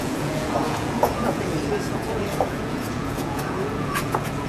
Le Tréport, France - Le Tréport funicular
Using the funicular located in the city called Le Tréport. We use here the top station. During this recording, people wait a few time, we embark in the funicular and after the travel, I record people waiting at the low station.